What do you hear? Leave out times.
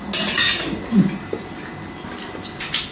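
Spoons and forks clinking and scraping against plates in short, scattered bursts.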